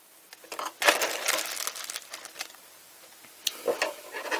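Handling noise from a handheld ham radio being unboxed: a second of plastic crinkling about a second in, then a few light clicks and taps near the end.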